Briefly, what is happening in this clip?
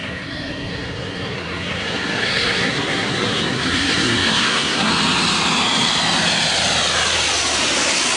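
Low-flying twin-engine turboprop airliner passing overhead.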